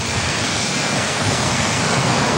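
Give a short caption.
Heavy surf from a rough sea breaking steadily onto a shingle beach, with wind buffeting the microphone in gusts.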